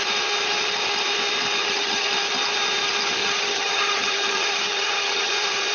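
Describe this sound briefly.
Electric hand mixer running steadily, its twin beaters whipping instant coffee, sugar and hot water into dalgona foam in a glass bowl.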